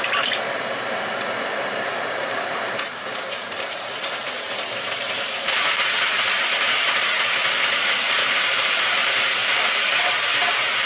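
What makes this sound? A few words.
frying pan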